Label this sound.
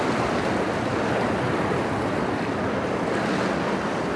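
river rapids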